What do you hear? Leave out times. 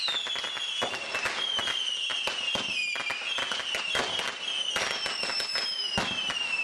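Fireworks going off together: a run of high whistles, one after another, each dropping slightly in pitch, over dense crackling and popping from firecrackers.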